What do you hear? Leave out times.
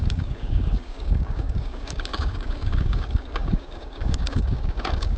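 Rockrider XC50 mountain bike riding fast over a rough dirt trail: wind buffeting the action camera's microphone with a steady low rumble, and frequent sharp clicks and rattles from the bike jolting over the ground.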